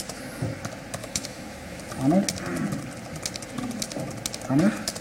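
Typing on a laptop keyboard: faint, irregular key clicks.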